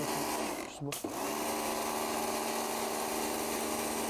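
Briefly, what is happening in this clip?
1400-watt Kärcher K2 electric pressure washer running steadily, its motor and pump driving a dirt blaster lance jet onto concrete slabs.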